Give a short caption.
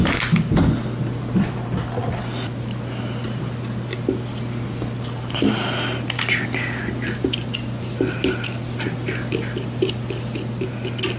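Small clicks and taps of folding-knife parts and a plastic dropper bottle being handled and set down on a silicone work mat while the pivot is lubricated.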